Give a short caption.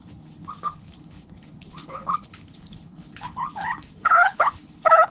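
Backyard hens and roosters clucking as they feed, with the sharp taps of beaks pecking at a plastic tray of vegetables and the grain-covered ground.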